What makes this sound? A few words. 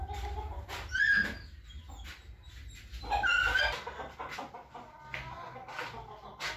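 animal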